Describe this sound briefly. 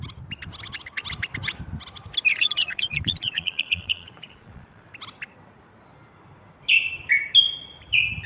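Common bulbul calling: a burst of rapid chattering notes.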